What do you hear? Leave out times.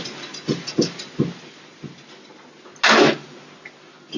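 Whiteboard eraser rubbing across a whiteboard in a run of quick strokes.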